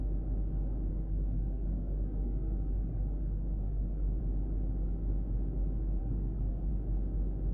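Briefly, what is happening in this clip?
A steady low rumble and hum, unchanging throughout.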